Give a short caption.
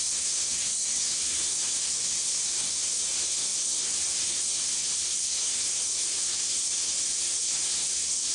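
Compressed-air gravity-feed spray gun hissing steadily as it sprays paint onto a kitchen cabinet.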